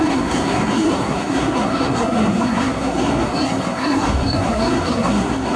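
2006 Shiki FX15 high-speed rotary offset printing press running steadily, with continuous mechanical machine noise, while its speed is turned down from about 145 to 125 shots a minute.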